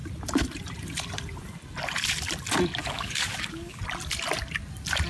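Splashing and sloshing in shallow muddy water as hands grope for fish in a flooded grass field, with a sharp knock about half a second in and several short splashes after it.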